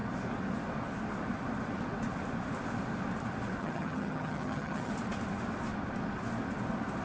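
Steady hum inside a Tokyo Metro Ginza Line 1000 series subway car standing at the platform just before departure, with a few faint clicks about four and a half seconds in and again near the end.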